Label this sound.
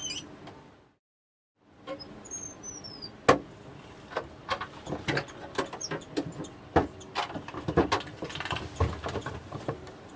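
bird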